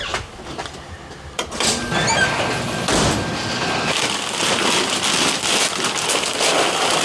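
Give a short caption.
Wood pellets poured from a bag into a Traeger pellet grill's hopper.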